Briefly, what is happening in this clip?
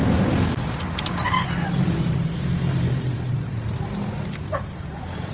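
Light metallic clicks of a socket tool being handled on the engine, over a steady low hum.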